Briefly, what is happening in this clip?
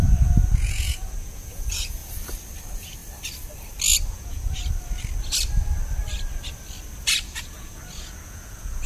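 Scattered short bird chirps and calls over a steady thin high tone.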